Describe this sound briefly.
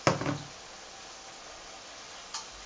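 Salt being shaken from a container into a jug of chopped herbs: short hisses and a quick patter of grains.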